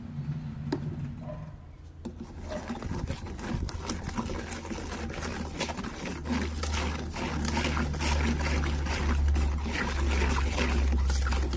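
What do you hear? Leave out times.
Metal spoon stirring a watery red seasoning marinade in a stainless steel bowl.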